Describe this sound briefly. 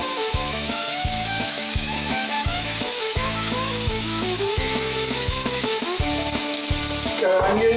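Diced onions frying in hot oil in a nonstick pan.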